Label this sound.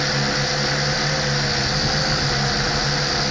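drone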